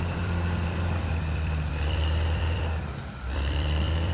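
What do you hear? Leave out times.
Caterpillar D6R XL bulldozer's diesel engine working under load.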